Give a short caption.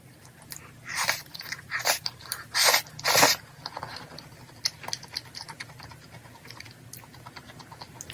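Chewing and biting.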